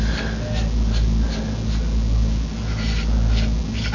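Front cap of a rifle suppressor being unscrewed by hand: faint scratchy rubbing and small ticks of metal threads turning, over a steady low hum.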